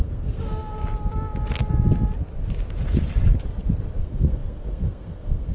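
Wind buffeting the microphone in gusts, with a steady hum from about half a second in that lasts under two seconds.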